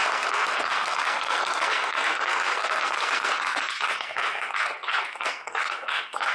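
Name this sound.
audience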